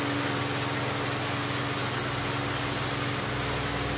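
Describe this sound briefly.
Steady machinery hum and hiss of an underground metro station.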